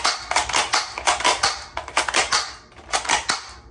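Battery-powered gel blaster pistol firing in several short rapid bursts, a sharp clack from the blowback with each shot, as the magazine is emptied.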